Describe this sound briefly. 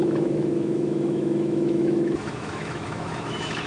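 Steady drone of a boat engine holding a fixed hum.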